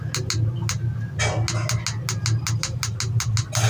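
Plus button on a ring light's inline remote controller clicked over and over to raise the brightness. There are a few scattered clicks at first, then a quick even run of about four to five a second from about one and a half seconds in.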